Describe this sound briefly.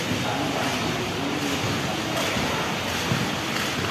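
Swimming pool ambience: a steady wash of rushing water noise with indistinct voices mixed in.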